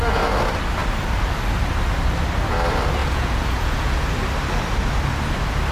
Quai de Saône à Lyon 4e, près du Pont Schuman, des amarres dune péniche à quoi gémissent.
Lyon, France, 16 November, 18:35